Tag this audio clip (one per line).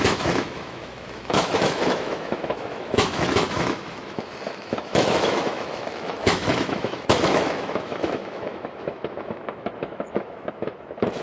bang
banger
bomb
boom
celebration
explosion
feuerwerk
fire-crackers
firecrackers
firework
fireworks
happy
lights
new-year
new-years-eve
night
party
rocket
rockets
silvester
year